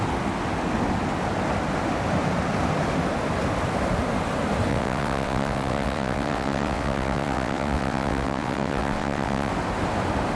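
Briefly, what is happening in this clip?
Whitewater rapids of the Lousios River rushing over rocks: a steady, unbroken rushing noise at an even level.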